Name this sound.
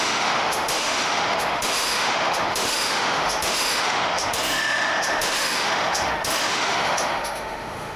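pistol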